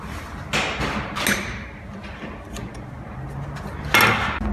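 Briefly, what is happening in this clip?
Metal clicks, scrapes and sharp knocks of hand tools working a retaining circlip off a transfer-case intermediate shaft held in a steel bench vise, coming irregularly with a few louder strikes.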